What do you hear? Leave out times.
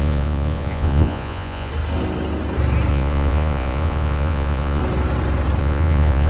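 An engine running steadily with a strong low drone.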